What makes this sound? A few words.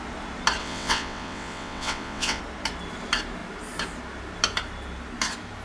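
spoon stirring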